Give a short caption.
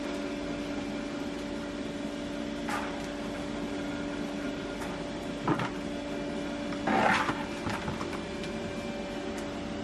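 Rustling and a few brief knocks as a jute sack of dried pulses is opened and handled, over a steady low machine hum.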